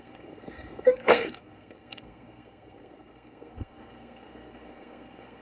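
A person sneezes once, loud and sudden, nearly one and a half seconds in.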